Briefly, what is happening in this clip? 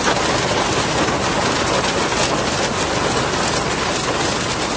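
Heavy rain falling in a steady hiss.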